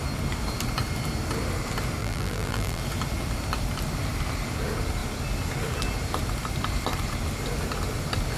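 Bonfire of cardboard boxes burning, with scattered crackles and pops over a steady low rumble.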